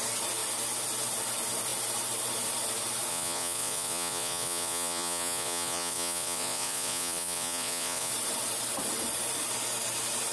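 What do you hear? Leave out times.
Steady hiss of a pan of yellow rice simmering on the stove, over a low steady hum.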